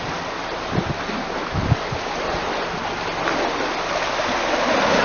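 Canal lock water rushing and churning as it pours out through the open paddles of the lock gate, a steady rush that gets louder toward the end. Two short low thumps come about one and two seconds in.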